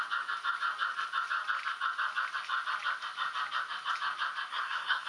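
Steam exhaust chuffing from the Soundtraxx Tsunami TSU-1000 sound decoder in an HO scale 2-6-0 model locomotive, a steady rhythm of about five or six chuffs a second played through the model's small speaker, so thin with little bass.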